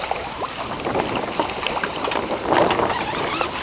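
Small waves lapping and splashing against a boat's hull in an irregular patter of little slaps, the loudest splash a little under three seconds in, over light wind on the microphone.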